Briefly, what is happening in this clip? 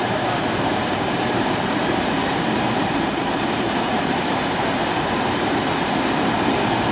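Eurostar high-speed train rolling along a station platform: a steady rumble of wheels and running gear.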